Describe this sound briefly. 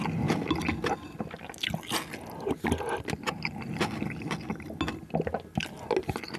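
Close-miked eating sounds: a wooden spoon scraping and clicking against a ceramic bowl as rice soup (dwaeji gukbap) is shovelled straight from the bowl's rim into the mouth, with wet slurping and chewing throughout. These are the last spoonfuls, finishing the bowl.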